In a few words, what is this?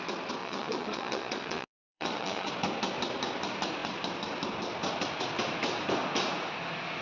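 machinery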